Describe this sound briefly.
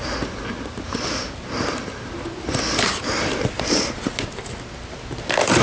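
Paper and cardboard packaging rustling and crinkling as a mail-order box of books is unpacked by hand, with scattered sharp clicks.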